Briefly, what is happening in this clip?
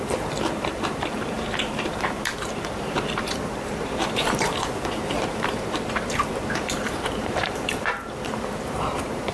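Close-miked eating sounds: a person chewing mouthfuls of chicken kalguksu noodle soup, with wet mouth clicks and smacks at irregular moments.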